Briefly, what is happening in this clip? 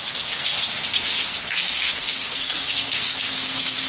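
Steady rain falling on tiles: an even hiss packed with small drop ticks.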